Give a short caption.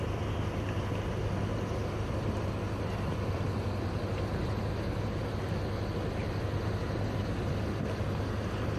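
Horse cantering on a sand arena, its hoofbeats heard over a steady low rumble.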